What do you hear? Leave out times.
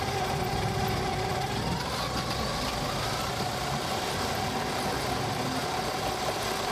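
Radio-controlled model car running over asphalt, heard from a camera mounted on it: a steady motor whine over tyre and road rumble.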